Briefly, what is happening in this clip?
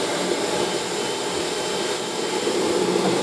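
Electric hand mixer running, its beaters whirring through batter in a stainless steel bowl with a steady motor whine.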